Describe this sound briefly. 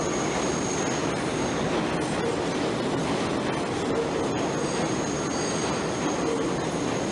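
New York City Subway train coming in and running along a curved track.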